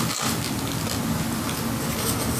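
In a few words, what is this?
packaging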